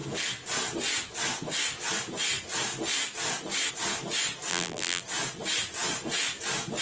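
Bravo 9 foot pump being worked steadily, each stroke pushing out a rush of air in a fast, even rhythm of about four hisses a second.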